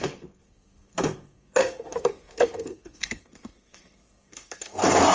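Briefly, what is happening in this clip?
Several sharp knocks and clicks.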